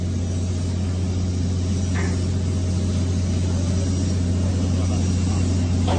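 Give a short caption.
Steady low machine hum from shop machinery.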